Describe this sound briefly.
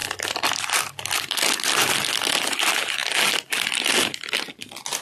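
Plastic wrapper of a Britannia Bourbon biscuit pack crinkling and tearing as it is handled and opened by hand: dense, continuous crackling for most of the time.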